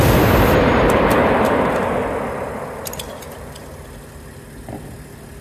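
Loud bang of a 210,000-volt Marx-bank pulse discharging as a plasma channel (artificial lightning) into a CRT television, followed by a rumbling echo that dies away over about three seconds. A few sharp crackles follow about one and two and a half seconds in.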